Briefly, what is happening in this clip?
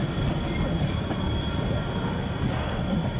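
Diesel locomotive passing at the head of a container freight train.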